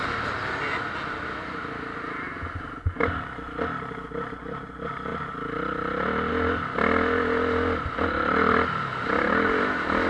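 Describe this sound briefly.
Motocross bikes running on the track, their engines revving up and falling off as they ride, with scattered sharp knocks.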